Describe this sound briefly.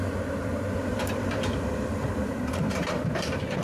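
Caterpillar 320D L long-arm excavator's six-cylinder diesel engine running steadily while it digs soil.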